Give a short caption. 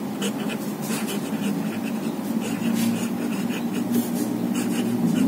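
Nib of a Staedtler Initium Metallum fountain pen scratching softly across paper in a run of short, irregular strokes as cursive words are written.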